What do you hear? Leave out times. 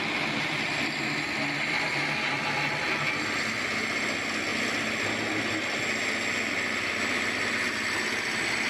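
Caterpillar motor grader's diesel engine running steadily, its low note shifting slightly a few times.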